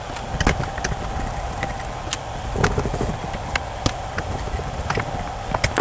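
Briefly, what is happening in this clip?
Scattered small clicks and taps of a screwdriver and fingers handling the open metal transport mechanism of a Panasonic RS-270US cassette deck.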